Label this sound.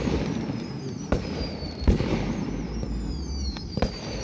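fireworks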